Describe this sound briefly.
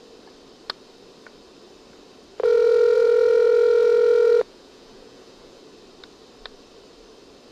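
Telephone ringback tone heard down the phone line.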